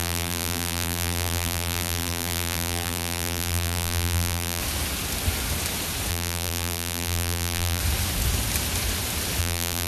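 Heavy rain mixed with small hailstones falling: a steady hiss with faint scattered ticks, over a low rumble.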